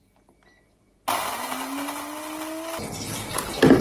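A kitchen coffee maker in use. After a silent start comes a hiss with a rising tone for about a second and a half, then a short clatter of plastic and glass parts near the end as the machine is handled.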